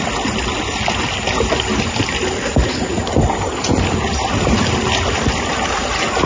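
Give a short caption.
Steady trickle of creek water, with a few faint clicks.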